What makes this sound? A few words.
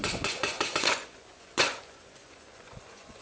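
paintball marker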